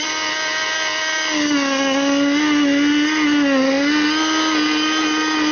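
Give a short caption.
A radio-controlled model race boat's small two-stroke engine running with the boat held out of the water.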